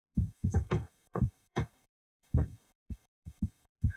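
A series of faint, soft knocks or taps, about eight in four seconds, irregularly spaced.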